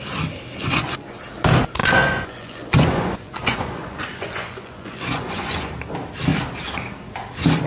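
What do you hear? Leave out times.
Chinese cleaver cutting raw skin-on pork belly into chunks on a thick wooden chopping block: rasping slicing strokes through the meat and irregular knocks of the blade on the wood.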